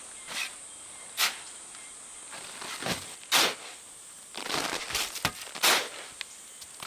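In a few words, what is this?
shovel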